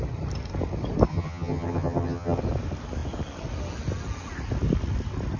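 Wind rumbling on the microphone of a camera moving with a group of cyclists, with many small irregular knocks and rattles from riding over the road surface.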